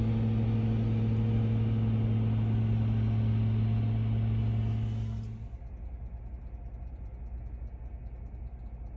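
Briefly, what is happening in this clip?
Caterpillar wheel loader with a snow blower attachment, its engine running in a steady low drone.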